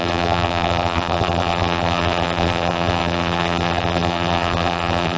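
Class 751 diesel locomotive's engine running, a steady noise that slowly fades as the train moves away.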